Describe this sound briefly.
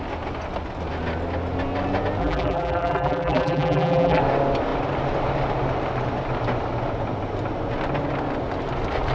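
Mini Cooper S engine pulling under load, its revs climbing and dropping back several times with gear changes, over steady road and tyre noise.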